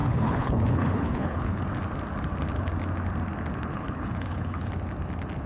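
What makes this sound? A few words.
ambient noise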